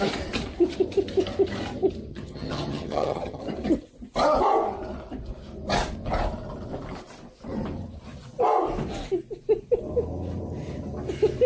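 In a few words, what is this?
dog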